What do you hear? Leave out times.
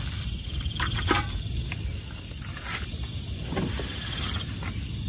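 Soft rustling with scattered light clicks and knocks as camping gear and a paper bag are moved about and packed away in a car's cargo area.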